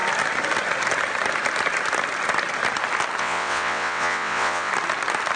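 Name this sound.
applause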